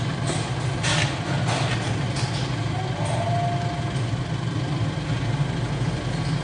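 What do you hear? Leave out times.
A steady low mechanical hum like an idling engine, with a few light clicks and knocks as a clutch master cylinder is handled and pushed into place on a car's firewall.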